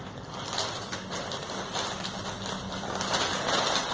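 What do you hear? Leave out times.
Clear plastic polybag crinkling and rustling as hands handle and open it, with scattered sharp crackles.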